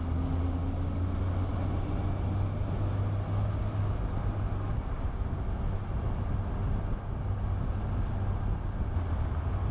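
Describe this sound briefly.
Honda CB1000R's inline-four engine running under way, heard with steady wind and road noise.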